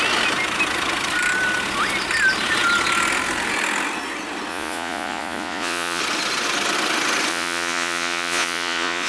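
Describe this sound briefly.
DIY toy mini tractor running steadily as it drives its cone drill attachment across sand, a continuous mechanical motor sound.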